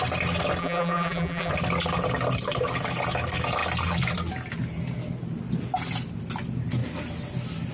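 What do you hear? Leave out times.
Water running and splashing, as when water is poured or something is washed in a basin or pot.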